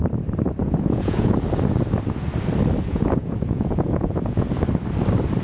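Wind buffeting the microphone in a low, fluttering rumble over the hiss of small waves breaking on a sandy beach, with the surf surging up about one and a half seconds in.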